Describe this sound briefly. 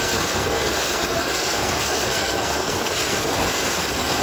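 Passenger train running along the line, heard at an open carriage window: a steady, loud rushing of wheels on the rails, the carriage and air moving past.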